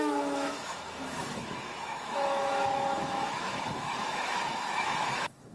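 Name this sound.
train horn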